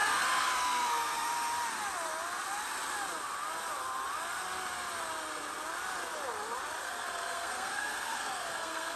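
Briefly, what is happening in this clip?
Kobalt cordless chainsaw cutting through a tree trunk, its motor whine wavering up and down in pitch as the chain works through the wood.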